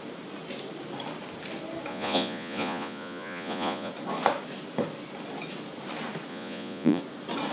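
Wire whisk scraping and tapping against a glass mixing bowl as a batter of whipped egg whites and flour is folded, with quiet, irregular clinks.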